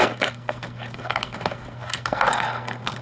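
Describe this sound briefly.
A plastic toy blind bag crinkling and rustling in the hands as it is handled and opened, a string of sharp crackles.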